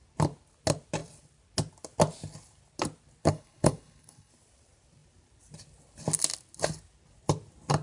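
Kinetic-sand butter slime squeezed and poked by hand for ASMR, giving sharp clicks and pops at irregular intervals. They come about two a second, stop for about two seconds midway, then come quicker near the end.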